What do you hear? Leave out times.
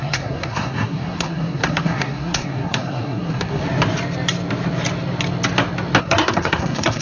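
Metal spatulas chopping and scraping a matcha ice cream base on a steel cold plate as it freezes.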